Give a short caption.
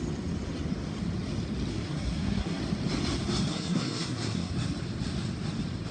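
Freight train of covered hopper cars and tank cars rolling past.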